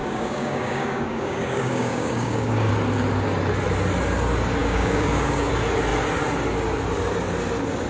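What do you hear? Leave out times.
Several dirt-track stock cars racing around the oval, their engines running hard in a continuous, loud drone that swells and fades as the pack comes past and moves away.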